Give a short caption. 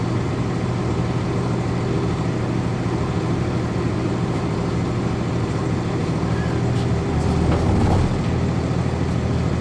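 Interior sound of a 1999 NovaBus RTS transit bus under way.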